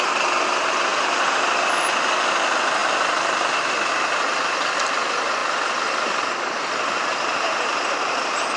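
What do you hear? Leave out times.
Steady hum of busy city-street traffic, cars, vans and buses running past.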